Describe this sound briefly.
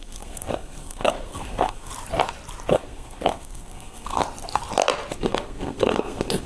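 A person biting and chewing brittle slate bars, hard chalky clay, with a microphone held at the mouth.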